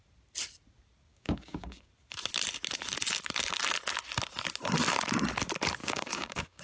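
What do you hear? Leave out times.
Foil wrapper of a trading-card pack being torn open by hand, crinkling as it goes.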